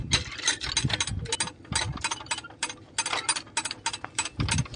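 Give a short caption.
Hand-cranked geared winch ratcheting as it is wound, a rapid run of sharp clicks with short pauses, hauling in the rope used to string a power-line conductor.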